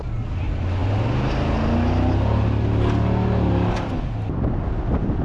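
Truck engine running steadily as the truck drives over beach gravel and sand, with rough tyre and gravel noise from close by the front wheel. The engine note fades out near the end while the tyre noise goes on.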